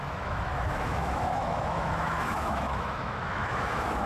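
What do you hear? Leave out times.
Road traffic: cars passing one after another.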